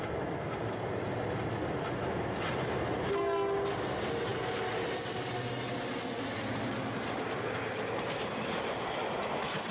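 Diesel locomotive and passenger coaches passing close by over a steel bridge, with a steady rumble and clatter of wheels on rail joints. There is a short horn blast about three and a half seconds in.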